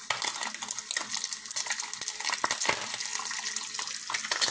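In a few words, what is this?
frying bacon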